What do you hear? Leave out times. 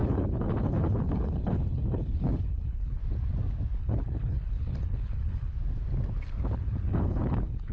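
Wind buffeting the microphone on a moving boat.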